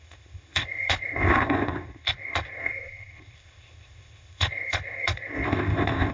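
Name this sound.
paintball marker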